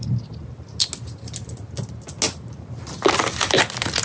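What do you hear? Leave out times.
Scissors cutting and tearing open taped white foam wrapping, with plastic-wrap crinkling.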